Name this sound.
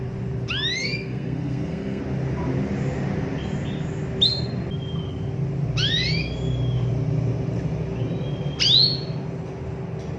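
canary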